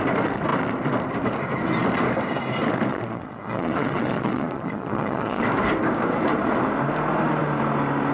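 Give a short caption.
Automated side-loader garbage truck working its arm: the diesel engine runs under hydraulic load amid repeated clanks and knocks of the arm and cart.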